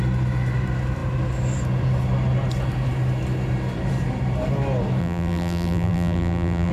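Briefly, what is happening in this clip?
Dubai Metro train running, heard from inside the carriage.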